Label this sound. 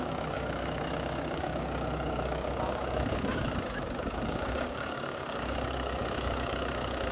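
tractor engine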